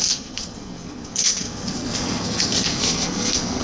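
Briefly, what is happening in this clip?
Dry, papery husk of a tomatillo crackling and rustling as it is peeled off by hand. A few separate crackles come first.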